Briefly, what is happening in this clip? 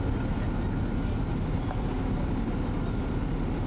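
A heavy engine running steadily at idle: a loud, even low drone with a faint steady whine above it.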